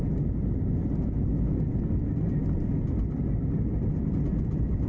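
Steady low rumble of cabin noise inside an Airbus A320-family jet airliner as it moves along the ground at the airport.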